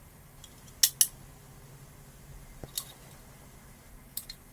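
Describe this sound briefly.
Small metal parts being handled on a workbench.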